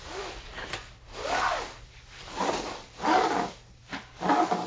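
Flat fabric chafe-guard hose rubbing and scraping as it is worked along by hand, in a series of strokes about one a second that grow louder toward the end.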